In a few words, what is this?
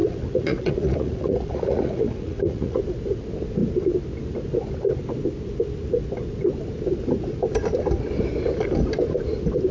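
boat hull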